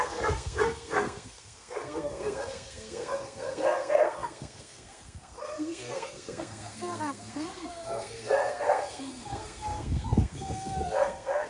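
Dogs barking and whining, with short calls that bend up and down in pitch, clustered in the middle of the stretch.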